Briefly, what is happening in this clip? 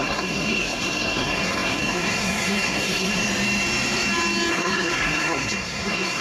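Shapeoko Pro XL CNC router running a job.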